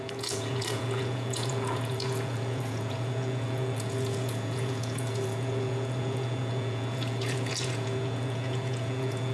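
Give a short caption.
Thick mango purée slopping and dripping into a clear plastic food container, with a few sharp knocks, over a steady low hum.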